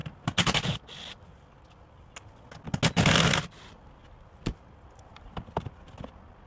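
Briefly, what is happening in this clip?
Cordless impact driver running in short bursts of rapid hammering, about five of them, loosening bolts on a jet ski.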